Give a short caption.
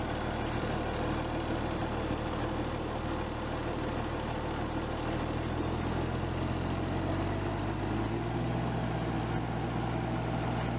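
The Hercules 7.8-litre six-cylinder turbo diesel of a 1987 White 2-155 tractor running at idle.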